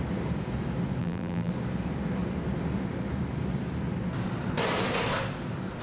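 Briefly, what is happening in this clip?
Steady drone of factory machinery, loud and unbroken.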